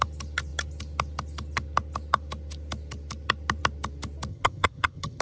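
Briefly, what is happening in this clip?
Close-miked eating sounds of grilled fish being chewed.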